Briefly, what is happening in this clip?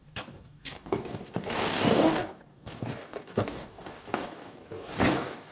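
Cardboard boxes and loft rubbish being handled: rustling and scraping of cardboard with scattered knocks and thuds.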